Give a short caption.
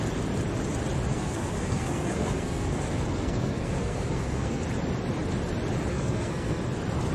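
Steady rush of fast, churning whitewater flowing through a lake spillway inlet, a constant noise heaviest in the low end.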